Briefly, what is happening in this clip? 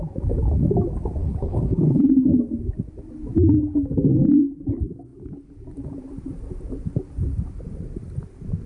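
Muffled underwater rumbling and gurgling of lake water moving around a submerged action camera.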